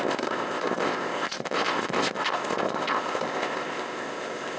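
Vehicle driving on a snow-covered road, heard from inside the cabin: a steady rumble of tyres and engine, with a few sharp knocks around the middle.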